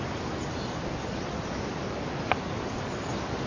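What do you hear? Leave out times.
Outdoor ambience.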